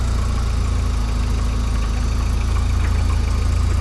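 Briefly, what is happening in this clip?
A car's engine running with a low steady rumble while its tyre rolls over and crushes small objects.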